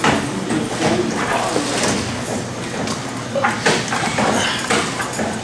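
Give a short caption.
Irregular knocks and thuds on an arm-wrestling table, from elbows, hands and arms hitting the pads and tabletop, with low voices underneath.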